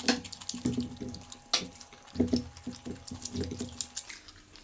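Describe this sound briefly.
Close-up eating sounds from two people eating mutton curry and rice with their hands: wet chewing and lip smacking, irregular small clicks and squelches as fingers work rice into curry, and the chewing of mutton that has cooked tough.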